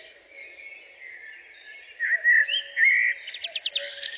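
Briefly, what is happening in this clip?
A songbird singing.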